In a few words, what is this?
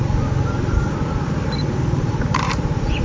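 bird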